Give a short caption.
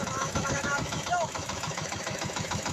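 Small boat's engine running steadily at sea, a rapid, even low beat with no change in speed.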